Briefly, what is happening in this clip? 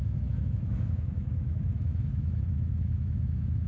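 ATV engines: one idling steadily close by, while another four-wheeler revs as it climbs a muddy bank out of the pit.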